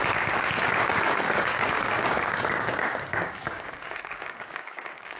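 Audience applauding: dense clapping that thins and fades out about three and a half seconds in.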